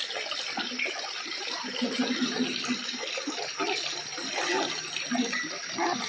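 Muscovy ducks feeding at a trough, their bills dabbling with a faint, wet, irregular splashing and slurping.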